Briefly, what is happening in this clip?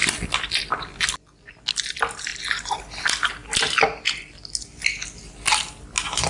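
Close-up eating sounds of two people chewing rice and fish: many short, irregular wet smacks and clicks from their mouths.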